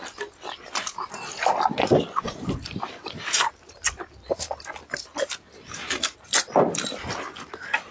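Close-up eating sounds of people eating chicken curry by hand: chewing and biting, with scattered soft clicks and mouth smacks.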